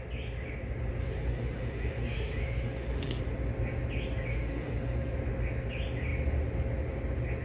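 Night insects, crickets, giving a steady high trill, with a short call repeating about every two seconds over a low, steady rumble.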